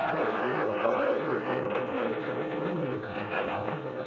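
Studio audience laughing, many voices overlapping, easing off slightly toward the end.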